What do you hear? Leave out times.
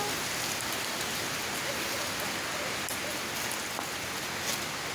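Steady outdoor hiss of forest ambience, the kind of even wash that light rain or wind in the trees makes.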